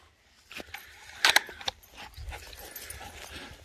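Dog scratching and shuffling on dry grass and dirt while digging, with a few short scratchy sounds about one and a half seconds in, then a faint low rumble.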